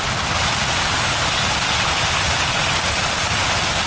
Rain and wind in our tent - Right next to the river Caldew
Recorded using LOM Mikro USI's and a Sony PCM-A10.
North West England, England, United Kingdom, 8 September 2020, 20:34